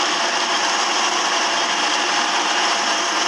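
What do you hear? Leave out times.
Steady running noise inside a moving single-decker bus: engine and drivetrain drone with rattling from the body and fittings, and faint whines that rise and fall in pitch.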